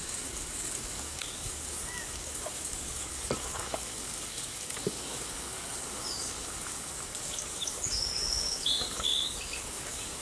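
Outdoor ambience: a steady high hiss of insects, with a few short bird chirps about eight to nine seconds in. Two sharp clicks, about one and three seconds in, stand out above it.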